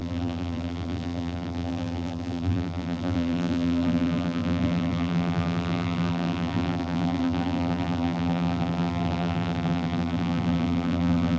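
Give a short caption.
Louisiana Grills SL 1000 pellet grill running.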